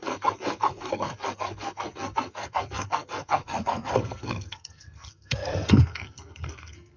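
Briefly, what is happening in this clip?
Hacksaw cutting through a metal water pipe in rapid, steady back-and-forth strokes.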